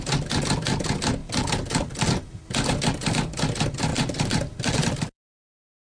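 Typewriter typing: a rapid run of mechanical key strikes with a brief pause about halfway through. It stops a little over five seconds in.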